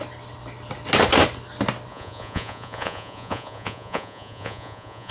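Plastic packaging being handled while small accessories are taken out: scattered rustles and clicks, the loudest a short burst of crinkling about a second in, over a faint steady hum.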